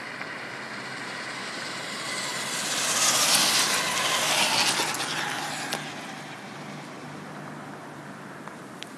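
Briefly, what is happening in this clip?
Vehicles passing one after another.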